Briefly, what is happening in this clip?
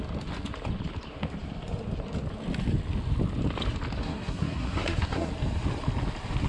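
Wind buffeting a head-mounted action camera's microphone while riding a mountain bike down a dirt trail, with the low rumble of tyres on the ground and a few short rattles from the bike.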